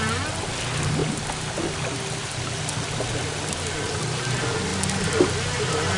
Saint gilles les bains, Whales sound hydrophone
prise de son pour le tournage de signature au large de saint gilles ile de la reunion
26 August 2010, 20:17